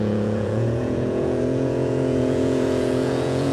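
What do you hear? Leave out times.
Super Stock pulling tractor's turbocharged, methanol-fuelled engine under full load through a pull.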